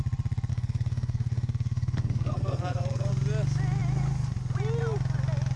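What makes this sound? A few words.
ATV engine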